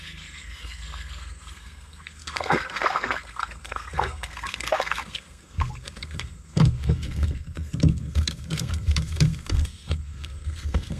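A hooked rainbow trout splashing at the surface beside a kayak as it is reeled in, then a run of knocks and thumps on the plastic kayak as the fish is swung aboard and landed.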